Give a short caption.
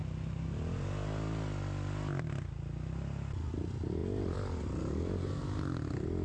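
A motor vehicle engine running and revving up and down several times, its pitch rising and falling again and again.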